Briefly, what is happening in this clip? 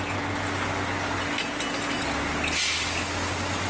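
Heavy earthmoving diesel engine running steadily with a low drone.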